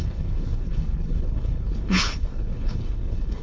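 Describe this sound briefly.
Car being driven, heard from inside the cabin: a steady low rumble of engine and tyres.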